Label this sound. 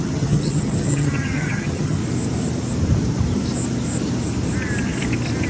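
bird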